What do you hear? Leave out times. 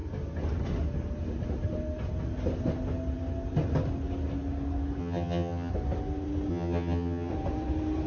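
Enoden electric train running, heard from inside the carriage. Its motor whine rises slowly in pitch as the train gathers speed, over a low rumble and scattered clicks of the wheels on the rails.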